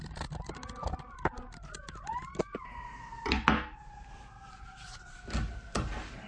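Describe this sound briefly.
Sirens wailing, their pitch rising and falling slowly.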